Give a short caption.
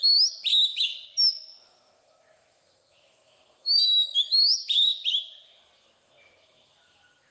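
Oriental magpie-robin singing.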